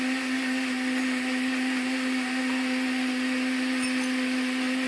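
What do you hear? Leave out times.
Emjoi countertop blender's motor running steadily on its setting, blending a watery mix of tomato, garlic, chili powder and herbs into a spice paste.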